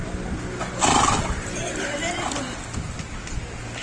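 A horse whinnying once, a short loud call about a second in that trails off over the following second.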